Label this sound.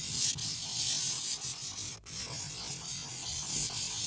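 marker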